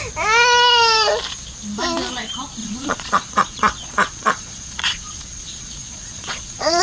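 A toddler's voice: two long whining calls, each rising then falling in pitch, one about half a second in and one near the end. Between them comes a run of five quick sharp clicks.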